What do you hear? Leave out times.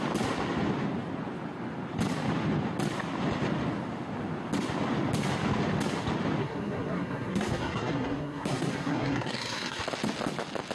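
Aerial fireworks display: shells bursting in a rapid, irregular series of bangs, with hardly a gap between them.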